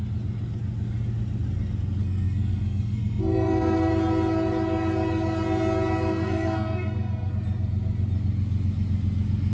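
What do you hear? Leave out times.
CSX freight train's diesel locomotive blowing its horn for a grade crossing: long, long, short, long. The blasts sound over the steady rumble of its engines, which grows louder as it approaches.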